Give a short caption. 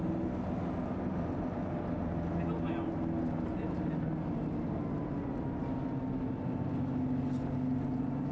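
Porsche 930 Turbo's air-cooled turbocharged flat-six heard from inside the cabin at speed on track, its note repeatedly dropping and climbing again as the driver shifts gears, over steady road and wind noise.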